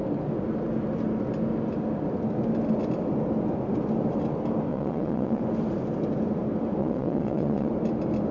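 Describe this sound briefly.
Steady road and tyre noise with a low engine hum, heard from inside a car's cabin while it drives along an expressway.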